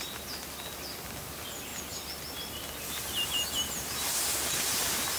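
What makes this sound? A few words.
songbird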